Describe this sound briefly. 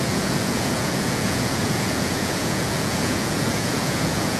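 Loud, steady rush of a river waterfall, whitewater pouring down over rocks.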